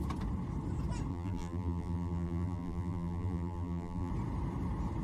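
Steady cabin noise inside a Boeing 737-800 airliner in flight: a low, even rumble of the turbofan engines and rushing air against the fuselage, with a faint steady hum over it.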